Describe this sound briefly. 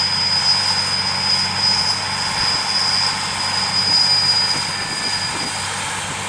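Fendt 718 Vario tractor's six-cylinder diesel engine running steadily under load while it drives a front-mounted Kuhn rotary power harrow and pulls an eight-furrow Ovlac plough.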